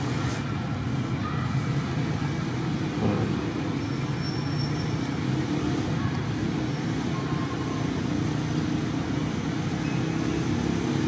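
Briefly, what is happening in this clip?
Steady low rumble of a distant engine.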